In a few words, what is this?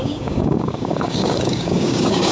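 street traffic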